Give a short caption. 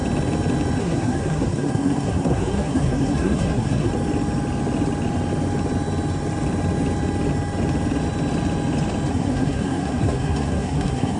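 Helicopter engine and rotor heard from inside the cabin: a loud, steady drone with a constant high whine over it.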